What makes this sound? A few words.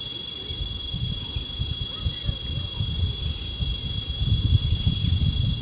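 insect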